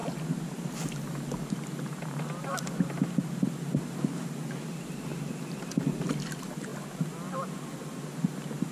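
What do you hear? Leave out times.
Geese honking faintly a few times, short arched calls, over scattered sharp clicks and knocks of fishing gear being handled in a kayak.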